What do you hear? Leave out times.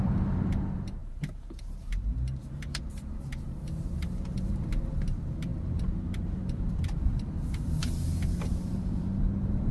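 2013 Acura ZDX's 3.7-litre V6 and road noise heard from inside the cabin while driving.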